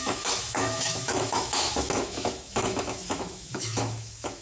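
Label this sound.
spatula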